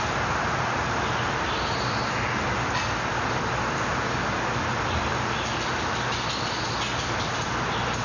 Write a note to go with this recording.
Sony WM-D6C / Sony XII 46 / Roland CS-10EM